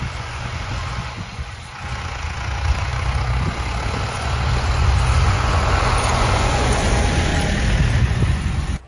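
Forestry tractor towing a log-loader trailer on chained tyres, driving past with its engine running. The low engine sound grows louder as it comes close and passes, then cuts off abruptly just before the end.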